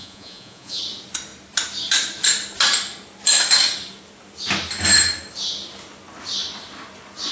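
A spoon tapping and scraping against a bowl and the rim of a cooking pan while paste is knocked off into the pudding: a quick run of about seven sharp clinks over two seconds, then a duller knock about five seconds in.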